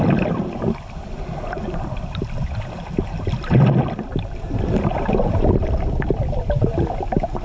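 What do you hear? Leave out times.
Muffled underwater water noise heard by a camera held underwater.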